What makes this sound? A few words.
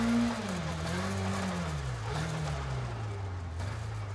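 motorcycle engine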